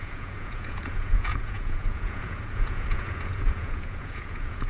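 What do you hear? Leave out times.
Mountain bike ridden over a rough dirt singletrack, heard from a camera on the rider.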